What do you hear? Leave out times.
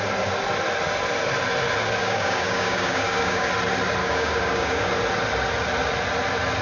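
Electric pumps on the tanks of a Biozone sewage treatment plant running: a loud, steady machine hum with hiss.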